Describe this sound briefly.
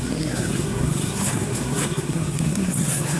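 Cardboard parcel being handled and torn open: a few faint crinkles and scrapes of cardboard and packing tape, over a steady low background hum.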